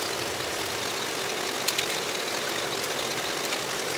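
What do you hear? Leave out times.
A steady machine hum with air noise, such as a running fan, unchanged throughout. Over it come a few faint crinkles and clicks as glossy vinyl wrap film is stretched and handled over a car hood.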